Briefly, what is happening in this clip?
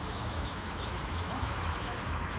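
Level crossing warning alarm pulsing quickly and evenly, faint over a low steady hum of outdoor background noise.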